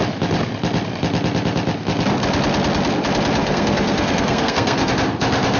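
Rapid automatic gunfire from several weapons firing blanks, in overlapping bursts that become almost continuous from about two seconds in.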